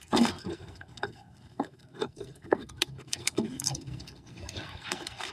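Scattered light clicks, taps and rustles as a hand works at a netted fish trap among water hyacinth leaves.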